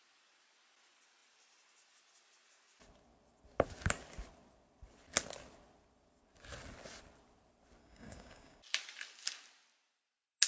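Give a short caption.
A faint rustle of flour sifting through a mesh sieve gives way to a spatula folding thick brownie batter in a glass bowl, scraping and knocking against the glass.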